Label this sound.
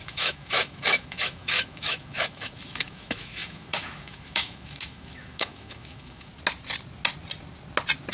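knife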